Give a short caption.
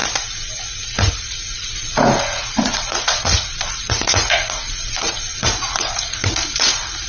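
Whole spices (bay leaf, cinnamon stick and seeds) sizzling in hot oil in a kadhai, with a steady hiss and frequent irregular sharp pops and crackles.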